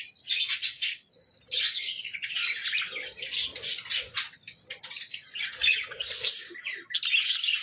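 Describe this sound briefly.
A flock of budgerigars chattering and warbling, a busy stream of chirps and squawks that breaks off only for brief pauses. A few brief low thumps come through here and there.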